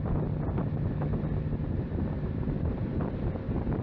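Motorboat engine running with a steady low drone, under heavy wind buffeting on the microphone as the boat travels across the water.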